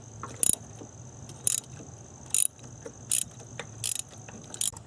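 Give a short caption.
A 3/8-inch drive ratchet on an extension and spark plug socket clicking as it loosens and unscrews an old spark plug.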